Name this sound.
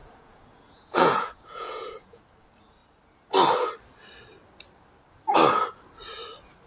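breathing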